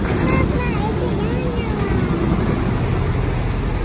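Engine of a small motor work boat running as it passes close by on a canal, a steady low drone.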